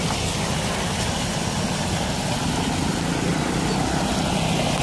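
Steady rushing noise of river water pouring through a weir's sluice gates, even throughout with a low rumble underneath.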